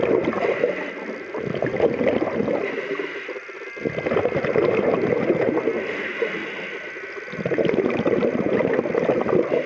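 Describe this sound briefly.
Scuba diver breathing through a regulator underwater.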